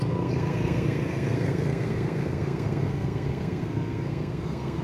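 Steady low rumble of vehicle engine noise, unbroken and fading slightly near the end.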